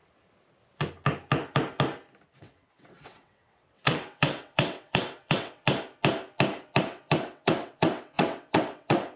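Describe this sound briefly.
Hammer driving a small square-head nail into a wooden board.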